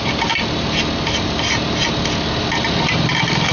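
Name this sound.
hand tools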